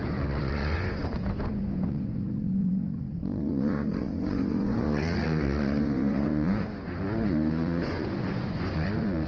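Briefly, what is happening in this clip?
Motocross dirt bike engine heard from on board, revving up hard and falling off again and again as the rider accelerates, shifts and rolls off around the track.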